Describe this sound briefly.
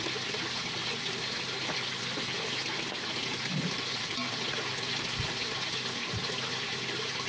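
Chef's knife slicing raw chicken breast on a plastic cutting board: scattered soft knocks and taps of the blade and meat on the board over a steady background hiss.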